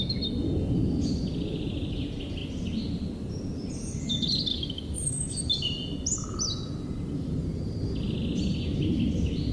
Oud-Heverlee, Belgium - Meerdaalbos
Into the huge forest called Meerdaalbos, the European Robin singing, and planes takeoffs.
29 March, 10:40